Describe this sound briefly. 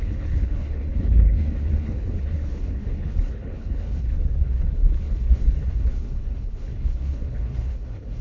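A car driving. It makes a low rumble that swells and fades, with a few sharp knocks.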